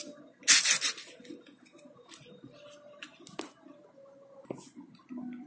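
Fingers rolling modelling clay on a plastic plate: a short burst of rubbing about half a second in, then scattered small taps and clicks.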